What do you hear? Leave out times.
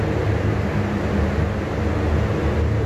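Paint booth ventilation fans running: a loud, steady drone with a low hum under it.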